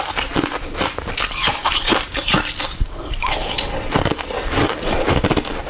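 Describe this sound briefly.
Crushed ice being bitten and chewed close to the microphone: rapid, continuous crunching, with scoops of a spoon into the ice.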